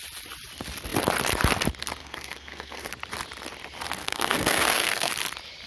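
Rustling and crackling of leaves, twigs and plant stems as someone pushes through forest undergrowth, in two bouts: one about half a second in and a longer one near the end, with scattered snaps.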